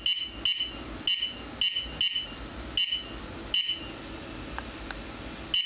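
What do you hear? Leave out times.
Valentine One radar detector sounding its alert.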